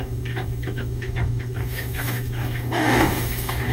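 Old clock ticking faintly and evenly, about five ticks a second, with a brief soft rustle about three seconds in.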